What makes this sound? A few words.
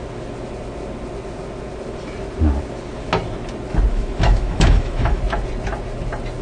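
vacuum tube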